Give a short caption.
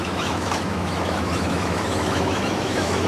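Radio-controlled off-road buggies racing, their small motors whining up and down in pitch as they speed up and slow down, over a steady low hum.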